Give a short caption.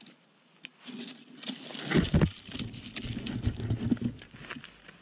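Dry conifer twigs and branches being broken and stacked into a fire lay on snow: irregular rustling and crackling with sharp snaps.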